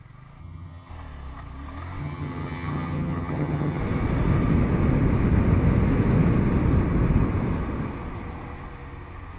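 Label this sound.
motorcycle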